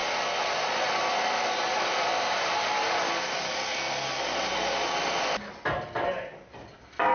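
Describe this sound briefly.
Angle grinder cutting through a steel beam.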